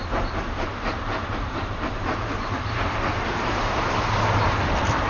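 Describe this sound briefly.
Steam locomotive working toward the listener with a steady rumble and hiss.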